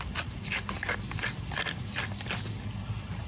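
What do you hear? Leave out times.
Hand pepper grinder being twisted, cracking peppercorns.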